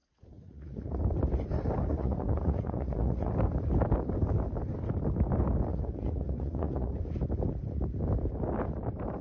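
Strong gusty wind buffeting the microphone, starting suddenly about half a second in and staying loud, with a deep rumble.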